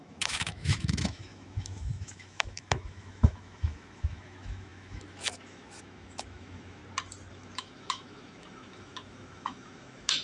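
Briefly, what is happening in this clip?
A run of sharp clicks and knocks.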